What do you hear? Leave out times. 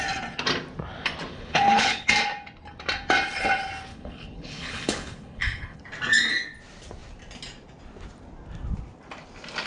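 Metal clanking and clinking as garage tools and engine-lifting gear are handled.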